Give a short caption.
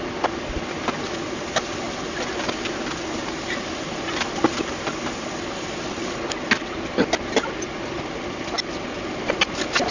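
Stovetop cooking sounds: metal tongs clicking and scraping against a wok as shrimp are turned, with scattered sharp knocks over a steady hum.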